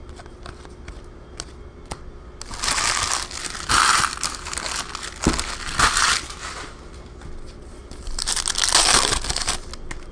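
Foil hockey card pack crinkling and being torn open, in two bouts: a longer one of about four seconds starting about two and a half seconds in, and a shorter, louder one near the end.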